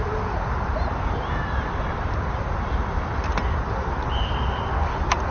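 Open-air ambience at a rugby match: a steady low rumble with faint shouts from players. About four seconds in comes a short, steady blast of a referee's whistle, and a couple of sharp clicks follow near the end.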